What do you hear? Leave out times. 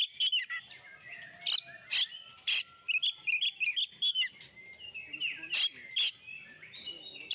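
Oriental magpie-robin singing loudly in fast runs of repeated chirped and whistled notes, broken by short pauses.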